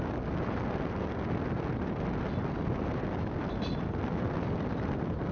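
Wind buffeting the microphone: a steady, deep rumbling rush of noise.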